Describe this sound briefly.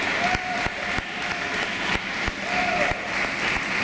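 Crowd applauding, many sharp hand claps, with a few shouted voices over the top, in the echo of an indoor pool hall.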